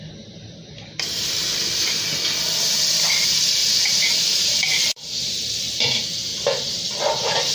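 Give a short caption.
Butter sizzling as it melts in a metal pot, with a spatula stirring and scraping it in many short strokes.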